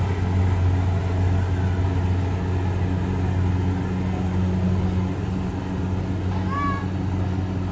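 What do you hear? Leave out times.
Kubota combine harvester's engine running steadily as it works through a rice paddy, a low even drone.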